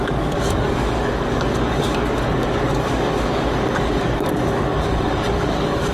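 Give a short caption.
Hands wrapping electrical tape around a cable connector: quiet tape-handling sounds with a few small clicks over a steady low hum.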